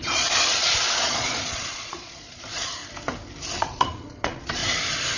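Hot tempering oil with curry leaves, mustard seeds and dried red chillies poured from a small tadka ladle into sambar, sizzling loudly about half a second in and fading over the next two seconds. The ladle then stirs the sambar in the pressure cooker, with metal clinks and shorter sizzles.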